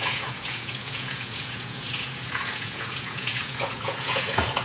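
Pistachio-crusted chicken breast frying in hot oil in a nonstick skillet: a steady sizzling hiss with small scattered crackles.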